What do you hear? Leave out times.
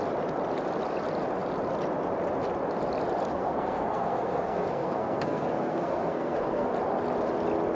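Ambient soundscape.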